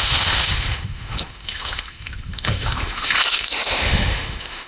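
Shallow muddy water sloshing and splashing as a gloved hand reaches in and lifts out a sprung trap, with water dripping off. Sharp clicks and clinks of the trap's metal come about three and a half seconds in.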